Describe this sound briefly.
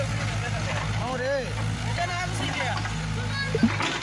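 Heavy diesel engine of a working excavator running steadily.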